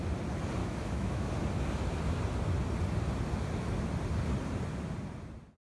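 Ocean surf breaking and washing over rocks, a steady rushing wash with wind rumbling on the microphone; it fades quickly and cuts to silence near the end.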